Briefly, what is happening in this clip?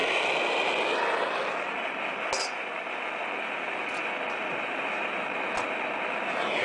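Gas-fired soldering iron's burner running with a steady hiss while a corner seam of zinc flashing is soldered, its tone shifting a few times.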